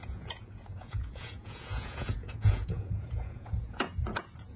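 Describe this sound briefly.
Utensils clinking and scraping against a dish, with a few brief rustling swishes among scattered clicks.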